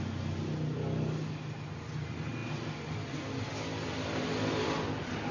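A low, steady motor drone with a slowly shifting pitch. Under it, a metal spatula scrapes through thick sticky rice in an aluminium wok as it is stirred.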